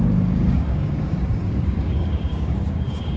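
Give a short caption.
Street traffic.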